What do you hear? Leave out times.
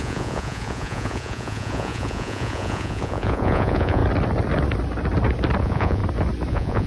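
Wind rushing over the microphone of a moving motorcycle.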